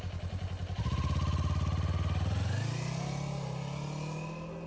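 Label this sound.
motorcycle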